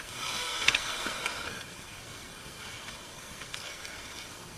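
Water splashing and lapping against a small inflatable boat, louder in the first two seconds, with one sharp click about a second in.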